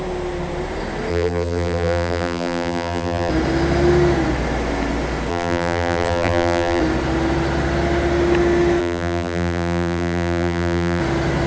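City bus engine and drivetrain heard from inside the passenger cabin as the bus drives: the pitch dips, rises as it speeds up, holds steady, and drops about a second before the end, over a steady low rumble.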